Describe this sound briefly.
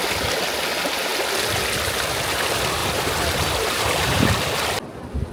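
Thermal spring water rushing down a narrow channel cut in the travertine.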